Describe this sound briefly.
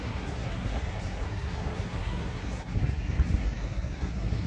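Steady rushing roar of a waterfall, with wind buffeting the microphone.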